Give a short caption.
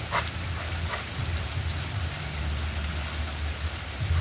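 Light rain falling steadily, with a few scattered sharp ticks and a low rumble that comes and goes.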